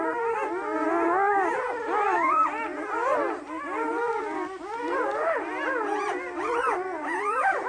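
A litter of two-day-old German Shepherd puppies crying together: many high cries overlap, each rising and falling in pitch, with no break.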